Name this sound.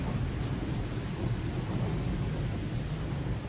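thunderstorm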